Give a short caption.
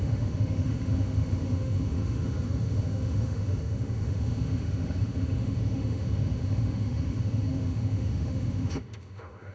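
Trane XV80 gas furnace: the draft inducer runs with a low rumble.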